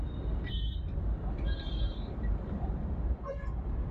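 Wind buffeting and road rumble while riding a motorcycle through city traffic, with short horn toots about a second in and again around two seconds in.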